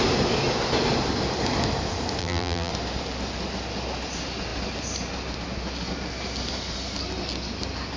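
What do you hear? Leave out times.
JR 185 series electric train pulling out and passing close by: a steady rumble of wheels on rail with clicking over the rail joints, and a low hum that rises slightly in pitch as it gathers speed.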